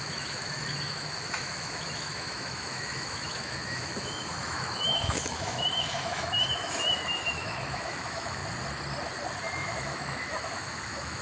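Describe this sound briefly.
Insects trilling steadily, with a few runs of short chirps about a quarter and about half way through.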